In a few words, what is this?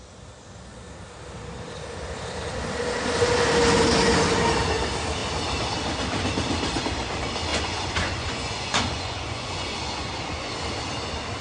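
freight train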